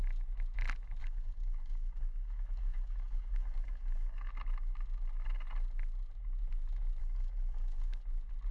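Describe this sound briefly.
Land Rover Defender 90 driving through deep mud and water-filled ruts, heard from inside the cab: a steady low rumble of engine and drivetrain, broken several times by bursts of splashing as mud and water spray against the body.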